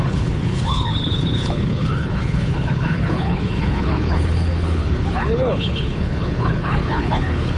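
Steady rumble of passing road traffic, with scattered snatches of people's voices over it.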